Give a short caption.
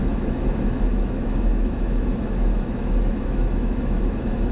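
Steady engine and tyre noise of a moving 4x4, heard inside its cabin, even and unchanging throughout.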